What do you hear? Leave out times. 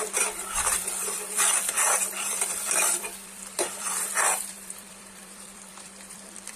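A metal spoon stirring and scraping around a metal pot of boiling sugar-wax syrup (sugar, honey, lemon and water) cooking down on low heat, in irregular bursts of clinks and scrapes over the syrup's bubbling sizzle.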